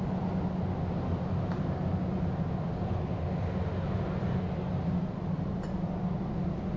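Steady low rumble of a big warehouse store's background noise, with no distinct event standing out.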